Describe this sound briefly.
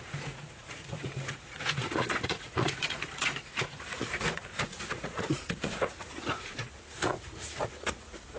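Irregular knocks and clatter of bamboo poles being handled, with birds calling in the background.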